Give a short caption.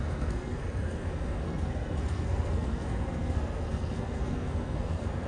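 Steady low rumble of a moving vehicle, heard from inside the cabin.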